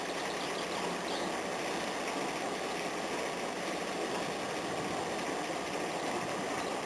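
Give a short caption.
Crane's engine running steadily as it holds a narrowboat up in its lifting slings.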